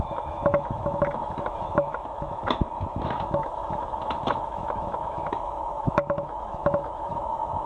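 Hands handling a cardboard phone box and its inner packaging: scattered light knocks, taps and clicks over a steady background hum.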